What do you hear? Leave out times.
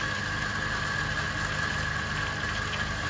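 Electric drive motors turning hand coffee grinders at 144 RPM as they grind medium-roast beans: a steady mechanical whine with a low hum under it.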